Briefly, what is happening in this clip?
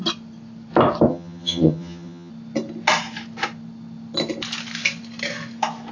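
Dried lotus root slices clicking and rattling against glass as they are dropped by hand, a few at a time, into glass mason jars, with occasional sharper taps of glass and lid. A steady low hum runs underneath.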